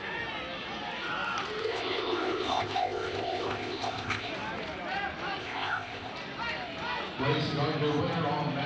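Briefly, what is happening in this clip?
Gymnasium crowd of spectators talking and calling out, many voices at once.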